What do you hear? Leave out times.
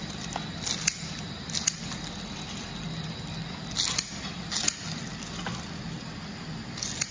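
Scissors snipping through crisp fried spring rolls: scattered short sharp snips and crackles.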